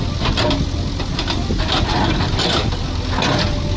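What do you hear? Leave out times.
JCB 3DX backhoe loader's diesel engine running steadily under load while the steel bucket digs and prises slabs of stone out of rocky ground. There are irregular scrapes and knocks of rock against the bucket.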